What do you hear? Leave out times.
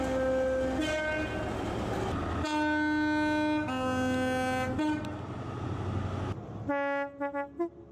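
Trains sounding their two-tone air horns over and over, each blast stepping between a higher and a lower note, with the rumble of the trains passing in between.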